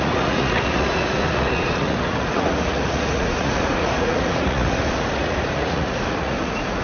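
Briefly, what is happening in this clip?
CAT 336F excavator's diesel engine and hydraulics running steadily as it works.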